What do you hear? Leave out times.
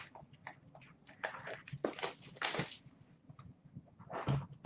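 Plastic shrink wrap being torn and crumpled off a trading card box.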